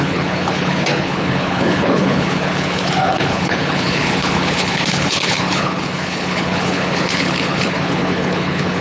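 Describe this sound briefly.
Bubble wrap and plastic packaging crinkling and crackling as they are handled and pulled open, with a few sharper cracks.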